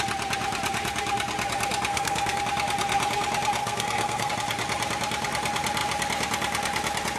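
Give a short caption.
John Deere two-cylinder tractor engine popping hard under full load while pulling a weight-transfer sled.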